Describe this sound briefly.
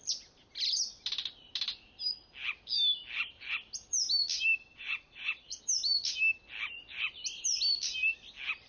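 A bird calling and singing: a string of short chirps and sweeping whistled notes.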